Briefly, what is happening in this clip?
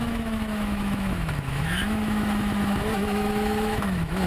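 Motorcycle with an aftermarket exhaust, heard on board: it accelerates hard.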